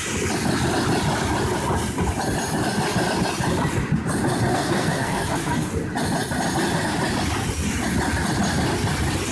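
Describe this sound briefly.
Freight train's covered hoppers and tank cars rolling past close by.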